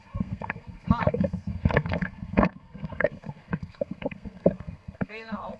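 Pool water sloshing and splashing against a camera held at the water's surface, with people's voices over it, including a long high-pitched call that rises and falls near the end.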